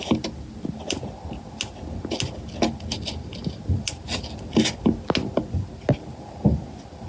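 Sparse, irregular light clicks and taps from handling a small camera and pressing its buttons, about fifteen over several seconds, with little else between them.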